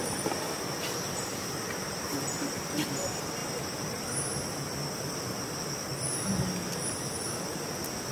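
Steady, high-pitched insect chorus droning without a break, with a few short high chirps scattered through it.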